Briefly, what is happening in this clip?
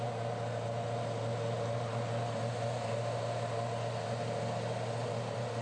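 Formula 1 car's 2.4-litre V8 engine idling steadily while stationary in the pit box, a constant pitch with no revving.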